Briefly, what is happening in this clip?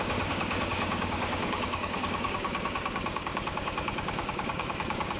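Jiang Fa ZS1115D single-cylinder diesel engine running steadily with a rapid, even knock.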